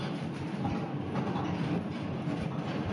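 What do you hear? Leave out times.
Small narrow-gauge steam locomotive and its carriage running along the line, heard from just behind the footplate: a steady low rumble with frequent clicking and knocking from the wheels and couplings.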